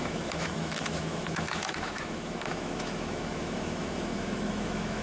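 Steady engine and road hum heard from inside a moving car's cabin. An irregular run of sharp clicks, the loudest sounds here, comes from about half a second to nearly two and a half seconds in.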